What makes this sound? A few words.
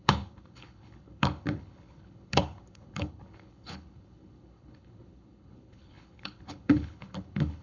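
slime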